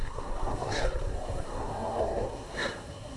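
A man breathing hard in time with bouncing arm-stretch reps: two short, hissy breaths about two seconds apart. Wind rumbles on the microphone and swells in the first half.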